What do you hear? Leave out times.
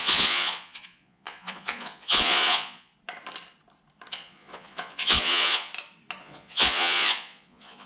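Cordless drill-driver spinning in several short bursts.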